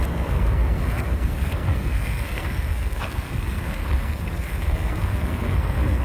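Wind buffeting the microphone in a steady, gusty low rumble, over small waves lapping at the water's edge.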